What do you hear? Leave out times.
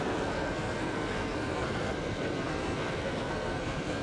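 Freight train wagons loaded with steel coils rolling past with a steady rumble and wheel clatter.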